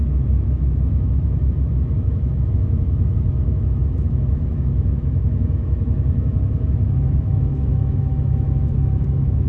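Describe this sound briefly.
Steady diesel engine and road rumble inside a moving Scania K340EB4 / Irizar Century coach, heard from a passenger seat.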